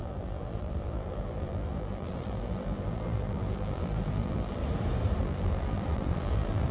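Steady low rumble of a New York City subway train running through the station, slowly growing louder.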